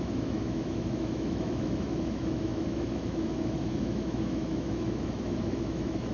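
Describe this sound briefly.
Steady running noise of a Metrolink commuter train in motion, heard from inside a passenger car: an even rumble with a steady hum over it.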